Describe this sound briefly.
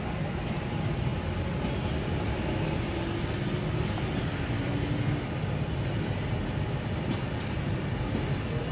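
Steady low mechanical rumble, with a few faint clicks.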